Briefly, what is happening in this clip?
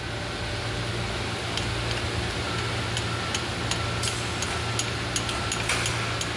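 Metal clanking as transmission jacks and tools are handled.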